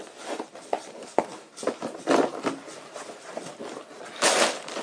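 Cardboard Lego set box being handled and opened: irregular scraping, knocking and crinkling, with the loudest burst of rustling about four and a half seconds in.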